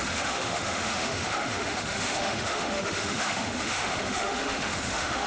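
A launched rocket's motor heard in flight as a loud, steady, even rushing noise.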